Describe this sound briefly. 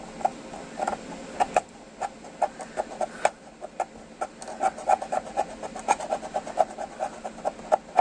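Hobby knife blade scraping and picking at the edge of cured epoxy resin on a plastic headlight lens, testing whether the resin holds or lifts away.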